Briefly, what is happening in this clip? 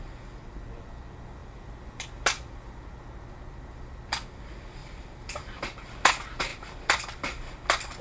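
A couple of single sharp clicks.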